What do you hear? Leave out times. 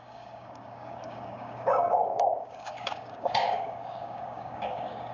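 A dog barking over and over in short barks that come in clusters, with a steady low hum underneath.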